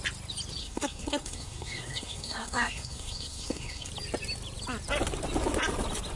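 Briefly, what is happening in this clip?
Ducklings peeping and ducks feeding on scattered grain, with an irregular patter of short sharp pecks on the ground.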